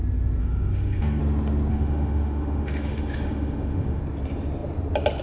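Fertilizer solution poured through a plastic funnel, first from a plastic gallon jug into a small glass flask, then from the flask into a plastic water bottle, with a steady gurgle. A quick run of light clicks and taps near the end.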